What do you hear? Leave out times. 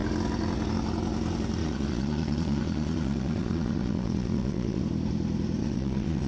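Honda CB550F's air-cooled inline four-cylinder engine idling steadily, an even low running sound with no revs.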